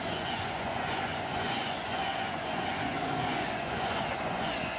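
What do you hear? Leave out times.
A freight train's wagons roll away on the rails, fading.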